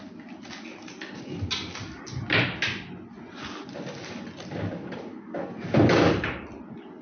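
A few knocks and bumps, the loudest a heavy thud about six seconds in.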